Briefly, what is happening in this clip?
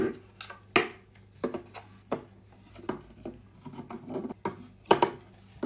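Fruit and vegetables being set into clear plastic fridge organizer bins: a run of light knocks and taps of produce against plastic.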